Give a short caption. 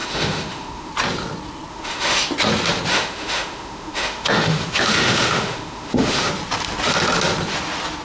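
Toilet paper rustling and crinkling in irregular bursts as a cat paws at the heap and pulls on the roll.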